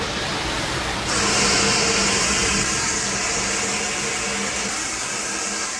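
Fire extinguishers discharging: a continuous rushing hiss that jumps louder and brighter about one and a half seconds in. A faint low steady drone runs underneath.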